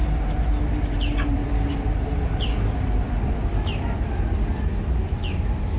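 A bird calling with short, falling chirps every second or so, over a low steady rumble.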